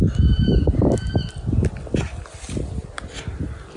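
Irregular low thumps and rumble of wind and handling on a phone microphone as it is moved about. Two short, thin whistled bird calls sound in the first second and a half.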